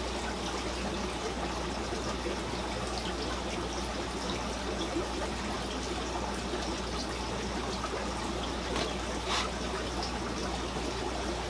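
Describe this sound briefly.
Steady trickle of running water from the fish room's aquarium filters, over a low steady hum.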